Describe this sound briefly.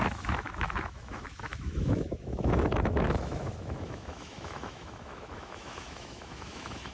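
Wind buffeting the microphone over the rush and splash of water along the hull of a sailboat heeled under sail. Loudest in the first part.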